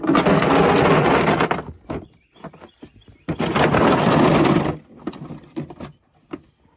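Plastic socket-set case dragged across gravelly pavement, twice, each drag lasting over a second, with the sockets and ratchets rattling inside; a few light clicks of tools follow.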